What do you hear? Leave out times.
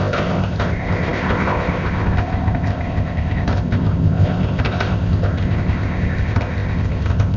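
A long-reach demolition excavator's diesel engine runs under load while its hydraulic crusher jaws crunch through concrete, with repeated cracks and knocks of breaking and falling debris.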